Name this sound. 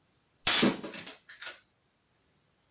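rifle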